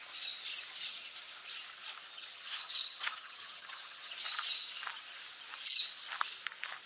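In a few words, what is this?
birds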